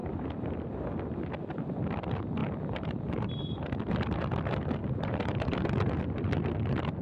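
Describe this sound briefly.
Wind buffeting the microphone on a moving motorcycle, over the bike's engine and road noise.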